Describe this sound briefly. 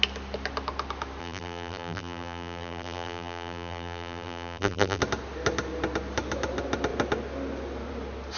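A run of light clicks and knocks.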